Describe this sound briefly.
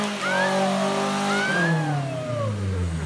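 Nissan 240SX engine revving hard and held near the limiter during a burnout, rear tyres squealing and chirping as they spin.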